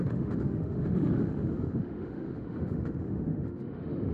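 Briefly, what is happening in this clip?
Wind rushing over the camera microphone during a descent under an open parachute canopy: a steady, loud low rumble with scattered faint ticks.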